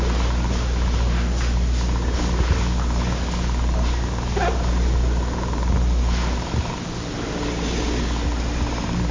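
Domestic cat purring, with a short meow right at the start and another about halfway through.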